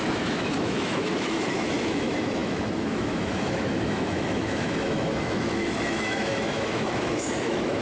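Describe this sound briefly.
Freight cars rolling past on two adjacent tracks: intermodal flatcars carrying trailers and a string of tank cars. The wheels on the rails make a loud, steady rumble with clickety-clack over the rail joints.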